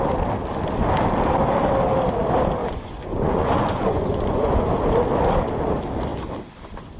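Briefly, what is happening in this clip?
Nukeproof Scalp downhill mountain bike ridden fast down a rough dirt trail: a dense rumble of tyres and bike rattle over the ground, mixed with wind rushing over the exposed camera microphone.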